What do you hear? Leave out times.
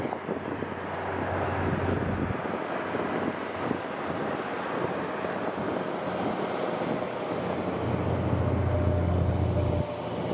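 Interstate highway traffic on a steep grade: the steady tyre and engine noise of a tractor-trailer truck passing below, with a faint engine hum.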